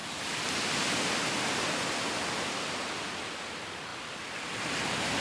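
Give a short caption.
Small waves breaking and washing up a pebble beach.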